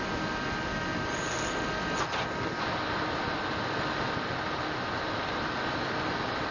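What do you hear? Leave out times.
Radio-controlled FPV plane's electric motor and propeller, heard from the onboard camera: a steady whine of several tones over rushing airflow noise.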